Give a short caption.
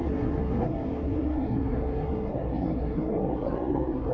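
Yamaha R1 sport bike engine under way with a steady low rumble.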